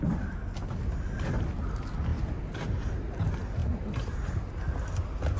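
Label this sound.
footsteps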